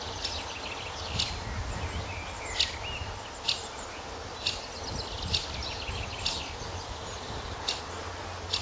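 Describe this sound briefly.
Great spotted woodpecker chick calling from its nest hole: short, sharp, high calls repeated over and over, begging to be fed.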